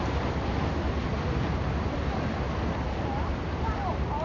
花瓶岩, Hsiao Liouciou Island - In the small coastal
In the small coastal, Sound of the waves, Tourists, Cruise whistle
Zoom H2n MS +XY
1 November 2014, 09:39